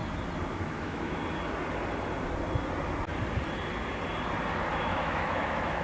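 Grob G109 motor glider's engine running steadily at low power as it taxis, heard from a distance.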